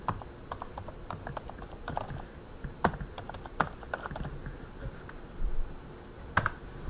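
Computer keyboard typing: irregular keystrokes entering a web address, with one louder key strike near the end.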